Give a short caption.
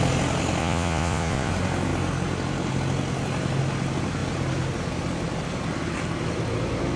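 Boat engines running steadily on a canal.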